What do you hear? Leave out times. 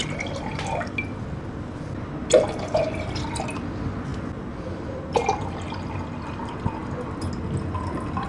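Water poured in short, faint trickles and drips into a glass jar, topping it up to weight. There are scattered small splashes, some with brief rising plinks.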